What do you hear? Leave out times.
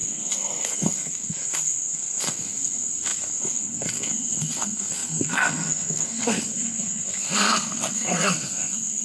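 Steady high-pitched chirring of a cricket chorus at night.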